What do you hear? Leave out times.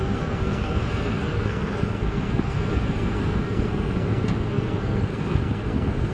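A boat engine running steadily: an even low drone with a steady hiss of wind and water over it.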